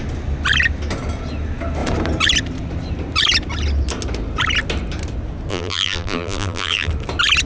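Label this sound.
budgerigar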